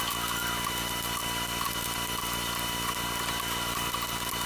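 Small irregular clicks and ticks as needle-nose pliers pick and snap white 3D-printed support material off a phone case, with scraps dropping into a steel tray, over a steady high-pitched electrical whine.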